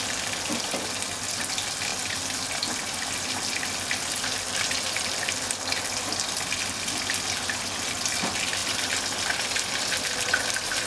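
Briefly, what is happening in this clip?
Bone-in beef short ribs deep-frying in a pot of hot oil: a steady, dense sizzle with fine crackling.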